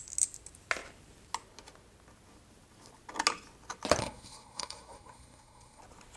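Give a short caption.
Scattered small metal clicks and taps, a few louder than the rest, as a screwdriver takes out the screws and clamp of an electric motor's wiring terminal box and the loose parts are set down on cardboard.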